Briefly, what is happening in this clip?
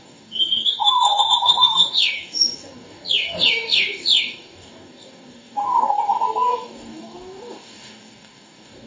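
Zebra dove (perkutut) cooing.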